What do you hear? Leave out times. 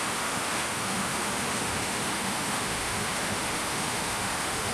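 Heavy rain pouring steadily onto a street.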